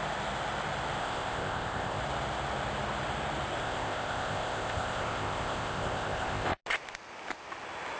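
Steady rushing outdoor noise that cuts off abruptly about six and a half seconds in, followed by quieter background and a few light steps on rocky ground.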